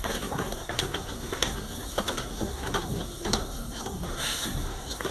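Footsteps of several people walking across a hollow wooden stage platform: a run of irregular taps and knocks.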